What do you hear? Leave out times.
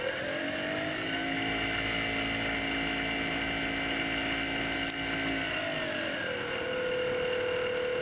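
Small outer-rotor brushless DC motor driven by a Hall-sensor controller, whining as it spins.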